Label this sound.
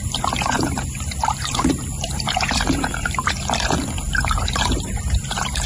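water sloshing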